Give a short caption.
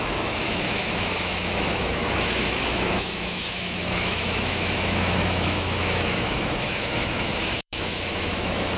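Steady machinery din of a timber cross-cutting and stacking line: motors and conveyors humming under a constant high hiss.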